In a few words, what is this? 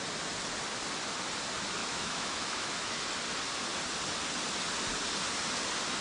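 stream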